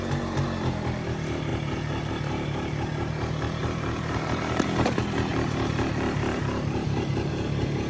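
Four-wheeler (ATV) engine running at a fast idle, a steady low putter. Its idle screw has been turned up so it won't stall when stopped to spray.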